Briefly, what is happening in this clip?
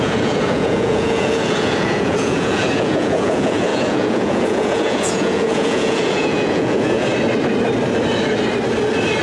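Loaded double-stack container well cars of a freight train rolling past close by: a steady, loud rumble and clatter of steel wheels on the rails.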